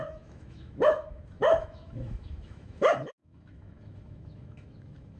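A dog barking: four sharp, loud barks over about three seconds, then the sound cuts off suddenly.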